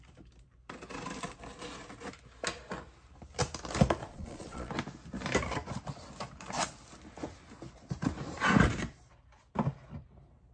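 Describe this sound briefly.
Cardboard shipping box being handled and rummaged through by hand, an irregular rustling with scattered knocks.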